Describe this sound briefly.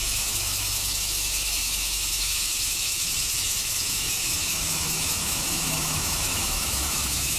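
Two battery-powered TOMY Plarail toy steam locomotives running on plastic track, their built-in clickers clicking rapidly as they move, heard as a steady dense hiss.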